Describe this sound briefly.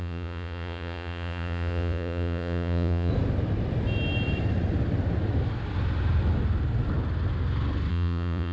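Motorcycle riding noise: wind buffeting the microphone over a steady low rumble of engine and road.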